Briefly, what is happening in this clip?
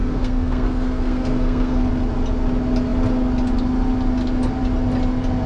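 Combine harvester's diesel engine running at a steady speed, a constant drone with a held hum, with faint light rattles over it.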